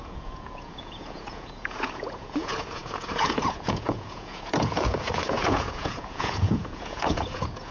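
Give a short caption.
Irregular knocks, bumps and clatter from handling a fish and gear on a plastic kayak, some strokes sharp and loud, with short quieter gaps between them.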